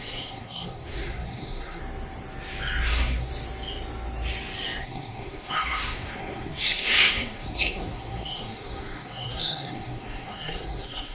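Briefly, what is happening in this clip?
Insects trilling in a steady high-pitched drone.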